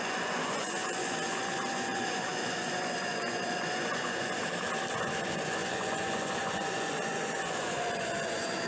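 Tineco PURE ONE S11 cordless stick vacuum running with its crevice tool, picking up chili flakes along a carpet edge. The steady motor whine starts abruptly and dips slightly in pitch near the end.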